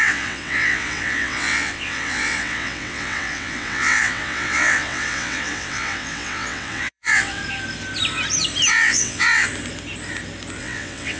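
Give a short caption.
Birds calling outdoors: short repeated calls, with bursts of sharper, higher chirps. The sound drops out abruptly several times at edits.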